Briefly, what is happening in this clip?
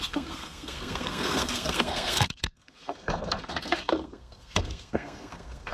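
Scraping, knocking and clinking of tools and materials being handled on wooden scaffold boards.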